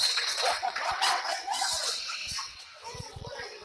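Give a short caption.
Players' and bench voices calling out across a basketball gym.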